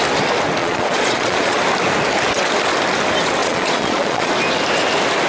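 Steady rush and lapping of river water flowing through the shallows.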